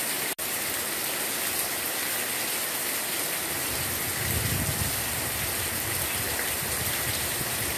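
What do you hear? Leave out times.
Heavy rain falling steadily, an even hiss of rain on the ground and plants.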